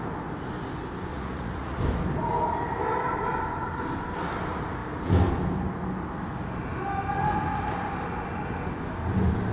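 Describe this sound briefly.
Ice hockey game sounds in a rink: a steady noisy background of skates and arena hum, broken by several sharp clacks of sticks, puck or boards.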